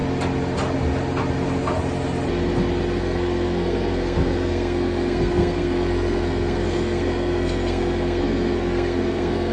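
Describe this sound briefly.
Several sharp knocks.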